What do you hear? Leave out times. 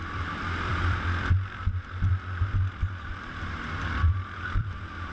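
Go-kart running at race pace, recorded onboard.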